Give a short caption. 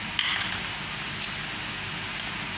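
Steady low hum and hiss of room noise, like a fan or appliance motor.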